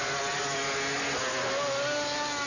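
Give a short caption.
MotoGP racing motorcycles at speed: several high engine notes rise and fall over one another as the bikes accelerate and shift, over a steady hiss.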